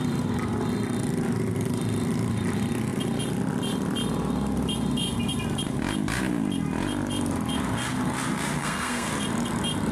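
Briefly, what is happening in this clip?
Small motorcycle and scooter engines running steadily together in a group ride, heard from the seat of one of the scooters.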